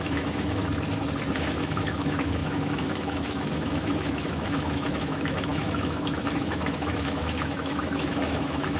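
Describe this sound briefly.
Hilsa fish pieces cooking in a thin turmeric masala in a wok, the liquid bubbling and sizzling steadily over a low steady hum.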